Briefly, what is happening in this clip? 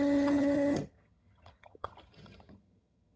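Vacuum pump of a Weller WR 3M rework station running while the desoldering gun's button is held, sucking molten solder off a through-hole joint.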